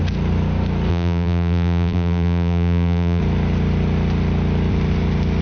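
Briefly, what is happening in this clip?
Engine-driven welder running steadily during welding on a steel beam.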